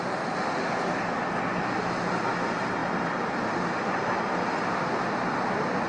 Av. de La Hacienda, Narciso Mendoza, U. Hab. Narciso Mendoza Super 3 Coapa, CDMX, Mexique - Urban jungle : Dia de contingencia en la cuidad de Mexico
During a contingency day in Mexico, car or motorised vehicles are not supposed to be so many ! But as it has been possible to listen, motorized vehicles were there!
That could seem very strange to cut trees during a pollution alert in Mexico. One can have the feeling that nature will disappear with such kind of local habits! Actually people must be reminded that 40 years ago, before cars invaded the south of Mexico city, the place was occupied by trees, birds and cows! Xochimilco ecological zone is not too far from this place!
What I found, listening the city this day of may, was the feeling that motorized noises will not be in place for centuries. Broken tree branch noises, birds that we can listened from time to time are a clear message than resilience is not an abstract concept. Colibri are still leaving in this noisy and polluted city.